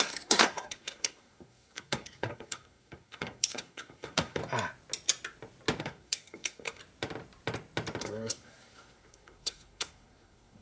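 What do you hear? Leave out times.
Hand tools and small metal parts clinking against a metal-topped workbench and a transmission case as the cover fasteners are fitted.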